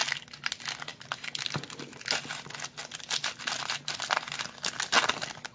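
The wrapper of a 2016 Score football card pack being torn open and peeled back by hand, crinkling in irregular bursts.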